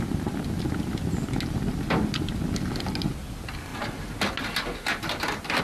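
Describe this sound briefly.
Wood fire crackling inside a folding titanium backpacking stove during its first burn-in, with scattered sharp pops.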